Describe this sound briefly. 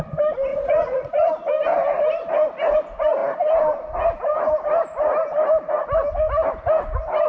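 A pack of beagles baying in full cry: many short, overlapping yelping calls without a break, the sound of hounds running a rabbit's scent trail.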